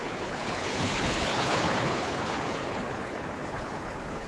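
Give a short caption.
Ocean surf breaking and washing through the shallows.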